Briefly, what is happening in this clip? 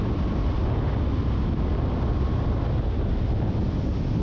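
KTM Duke 390's single-cylinder engine running under way.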